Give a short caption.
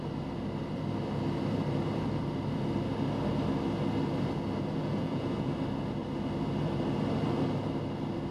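Steady drone of a ship's engine-room machinery, with several constant hum tones over a broad rumble and no change throughout.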